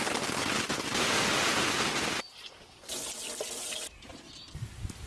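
A loud, steady rushing noise that cuts off suddenly about two seconds in. After a short lull, mulberry juice streams from a squeezed cloth bag into a metal bowl for about a second.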